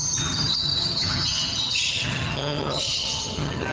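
A basketball bouncing several times on a hardwood gym floor as a player dribbles, with players' voices in the background.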